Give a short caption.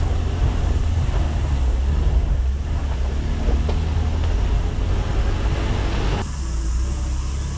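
Mitsubishi L300 Delica 4WD van crawling along a rough dirt and grass track: the engine running with a steady deep rumble, and the tyres and body working over the ruts.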